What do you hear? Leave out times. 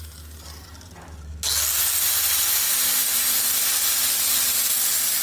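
Handheld angle grinder with an abrasive disc grinding the steel teeth of a truck differential pinion gear, to shape a broken tooth under repair: a harsh grinding hiss over a steady motor whine.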